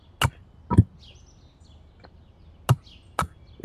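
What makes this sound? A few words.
chopping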